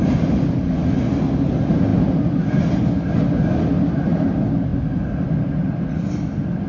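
Sydney Trains electric suburban train pulling away from the platform into a tunnel: a steady rumble of wheels and running gear with a faint high tone over it, fading off near the end as the train recedes.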